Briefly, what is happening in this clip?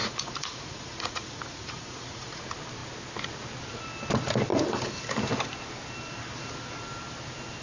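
Polaroid Land Camera Model 250 being opened and handled: sharp metallic clicks and snaps as the front cover latch is released and the lens standard, bellows and metal struts are pulled out and locked. Short bouts of rattling and scraping of metal parts come between the clicks, in scattered groups.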